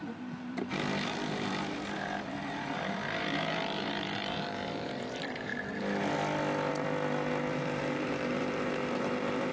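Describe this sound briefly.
Espresso machine pump humming steadily while it pulls a shot.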